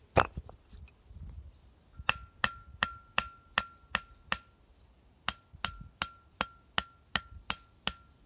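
A single heavy knock less than half a second in, then hammer blows on metal in two quick even runs of seven and eight strikes, nearly three a second. Each blow leaves a brief metallic ring, as when a nail is being driven.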